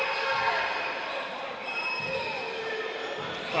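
Basketball game ambience in a sports hall: faint, distant voices of players and spectators, echoing in the gym.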